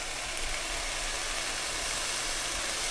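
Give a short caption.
Ground beef sizzling steadily in a skillet over medium-high heat.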